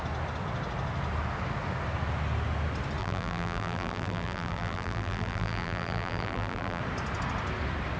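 Steady low rumble of outdoor ambience, with a short, high, wavy chirp about five seconds in.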